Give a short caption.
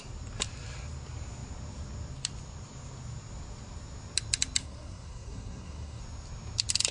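Hand wire stripper/crimper clicking and snipping as wires are stripped and pink butt connectors are crimped on, in short irregular clusters of sharp clicks over a steady low hum.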